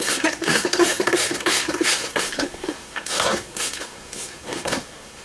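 Plastic trigger spray bottle misting water: a quick run of short hissing squirts, about three a second, then a few spaced-out ones before they stop about four and a half seconds in.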